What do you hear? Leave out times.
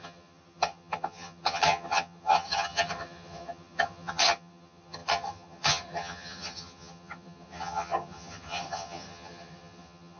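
Plastic body of a Fuji DL-95 Super compact 35mm film camera being handled: scattered sharp plastic clicks, four of them louder, among rubbing and finger noise.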